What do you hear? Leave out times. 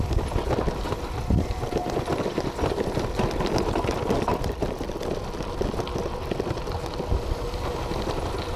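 Bicycle riding over a rough gravel mountain track.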